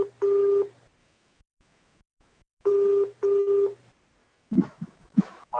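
Telephone ringback tone from a mobile phone's speaker on an outgoing call waiting to be answered: two double rings, each two short steady beeps, about three seconds apart. A few faint knocks follow near the end.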